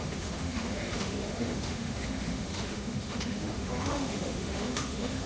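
Food sizzling on a hot steel teppanyaki griddle, with a knife and spatula scraping and tapping against the plate as green vegetable stems are cut and turned. Several sharp metal clicks stand out over the steady sizzle.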